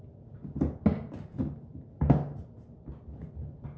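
A lidded plastic food storage box being handled on a wooden table: a run of short plastic knocks and clacks, the loudest a little over two seconds in.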